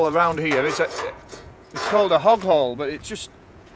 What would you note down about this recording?
This is the sound of Brian Knowles's one year old ewes. The field is wet and very close to a main road; you can hear the traffic travelling by very close and at high speed. Brian also explains what a hogg hole is, i.e. a special hole created in a wall which sheep can use to move between fields.